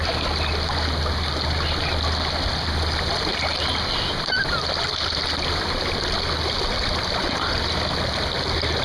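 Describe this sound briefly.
Steady rush of river current.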